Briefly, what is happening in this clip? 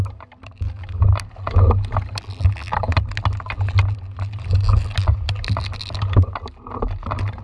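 Rumble of wind and handling on the microphone of a pole-mounted action camera, broken by frequent knocks and taps as branches and rain hit its housing.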